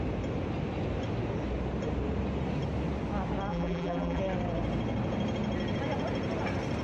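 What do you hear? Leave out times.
Hong Kong pedestrian-crossing audible signal over steady street traffic noise.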